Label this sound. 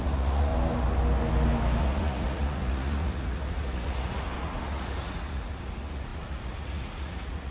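freight train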